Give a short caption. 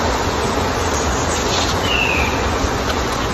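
Honeybees humming steadily over an open hive as its frames are worked.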